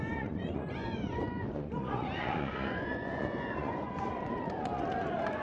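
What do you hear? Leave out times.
Unintelligible shouts and calls from rugby players and touchline spectators during open play, over a steady outdoor rush.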